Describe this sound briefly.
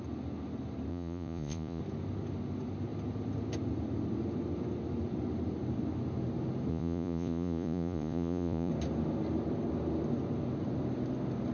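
Car engine and road noise heard from inside the cabin, growing steadily louder as the car pulls away and picks up speed, with a few faint ticks.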